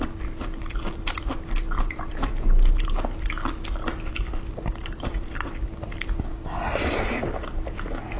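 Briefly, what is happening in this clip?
Close-up eating sounds: many small wet mouth clicks and chewing as an oyster with chili sauce is eaten.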